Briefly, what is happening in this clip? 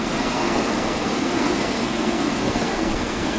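Freight train of container flat wagons passing close by: a steady, loud rumble of wheels on the rails.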